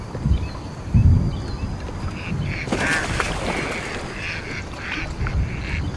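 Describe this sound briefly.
Ducks and geese calling on a wetland, short pitched calls scattered through.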